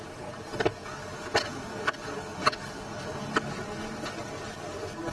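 Food-prep handling knocks: five or so sharp, short knocks at irregular spacing as a knife and cut fruit chunks are handled on a wooden cutting board and against a clear plastic tub, over a steady background noise.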